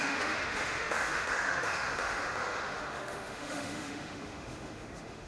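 Spectators cheering and clapping as a table tennis rally ends, dying down over about three seconds.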